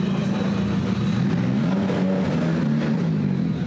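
Car engine running with a deep, steady note that rises and then falls slightly about two seconds in, as if revved or pulling away.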